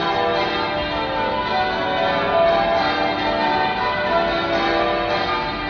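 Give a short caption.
Manchester Cathedral's tower bells ringing, struck one after another in repeating descending rows, a continuous run of overlapping strikes.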